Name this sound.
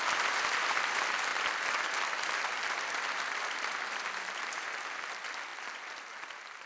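audience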